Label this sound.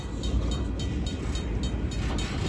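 freight train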